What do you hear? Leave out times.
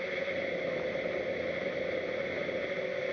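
Quadcopter's four brushless electric motors and propellers whirring steadily in flight, heard up close from on board the craft, with a steady pitched hum over a noisy hiss.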